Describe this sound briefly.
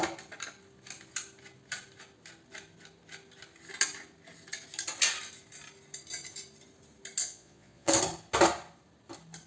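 Metal clicks, scrapes and clatters of a screwdriver working on a light fitting and its metal bracket and housing being handled while it is stripped for scrap.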